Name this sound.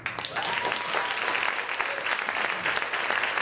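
audience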